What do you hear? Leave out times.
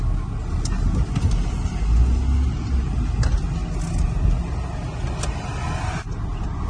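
Car cabin noise while driving.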